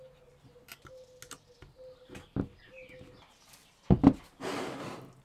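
Metal-and-plastic CNC minimill axis unit handled on a wooden tabletop: a few light clicks from the Allen key and parts, then two sharp knocks a little past three and a half seconds in as the unit is set down, followed by a short scrape on the wood.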